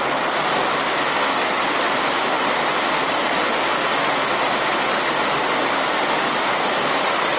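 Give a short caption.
Steady rushing of a shallow stream running over stones.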